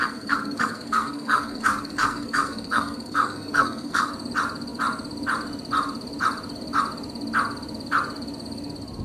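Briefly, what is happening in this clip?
Male pheasant coucal calling.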